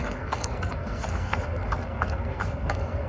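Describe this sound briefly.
A dog with its muzzle in a bowl.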